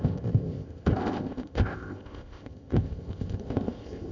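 Aggressive inline skate wheels rolling on concrete paving, with several sharp clacks of the skates striking the ground. The loudest comes about two seconds in.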